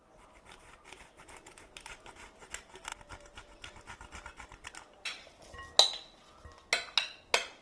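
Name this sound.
scraping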